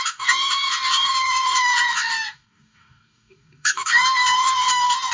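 Amazon parrot calling: two long, high-pitched calls about a second and a half apart, each starting with a quick stuttering warble and then held on a steady note.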